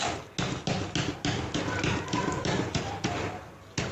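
Light, evenly spaced taps, about three a second, as powdered jaggery is tapped out of a packet into a steel pan of gravy; the taps stop for about a second near the end.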